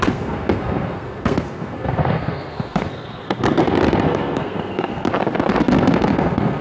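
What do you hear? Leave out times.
Fireworks finale: a dense, continuous barrage of aerial shells launching and bursting, bang after bang.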